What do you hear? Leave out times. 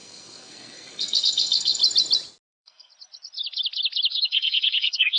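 Songbird singing.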